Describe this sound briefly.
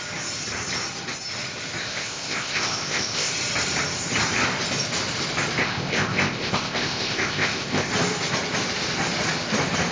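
Freight train of container flatcars, many of them empty, rolling steadily past at close range: a continuous rumble of steel wheels on rail with a clickety-clack of wheels over rail joints.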